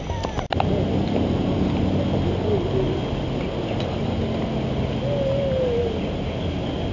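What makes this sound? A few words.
voices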